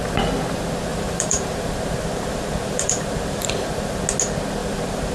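Computer mouse button clicking a few times, mostly as quick press-and-release pairs, as spline points are placed one by one.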